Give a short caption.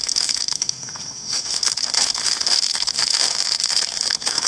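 Foil wrapper crinkling and crackling as it is unwrapped by hand, over a steady high chirring of crickets in the background.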